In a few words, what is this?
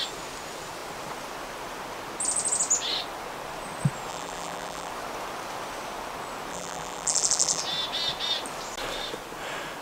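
chickadee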